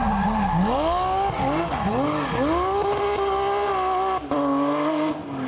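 Porsche 911 rally car's flat-six engine revving hard under acceleration, its note climbing and dropping again with each gear change. A little past the middle the note jumps abruptly to a high steady pitch, then falls near the end.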